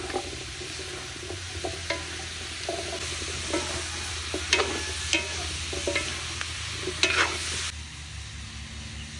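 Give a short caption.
Food sizzling in a cooking pan while a utensil stirs it, knocking and scraping against the pan several times.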